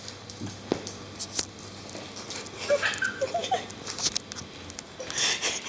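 Scattered light taps and clicks of animal claws on a tiled floor, with a few short squeaky calls about halfway through. Laughter starts to build near the end.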